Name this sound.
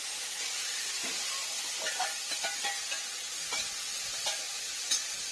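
frying prawns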